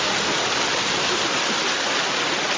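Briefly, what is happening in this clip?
Rushing water, as from a waterfall or cascade, making a steady, even noise.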